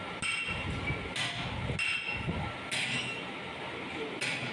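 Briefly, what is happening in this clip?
A hammer striking metal again and again at an uneven pace, each blow a sharp ringing clink, over a steady hiss.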